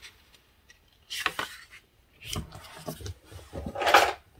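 Sheet of white cardstock being handled and slid about on the work surface after scoring: a few faint, short papery scrapes, the loudest near the end.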